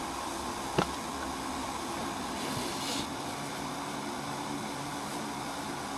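Steady hiss of background noise with a single sharp knock about a second in, a paving stone hitting the inflated hail cover. A very short drop to silence comes just after the start.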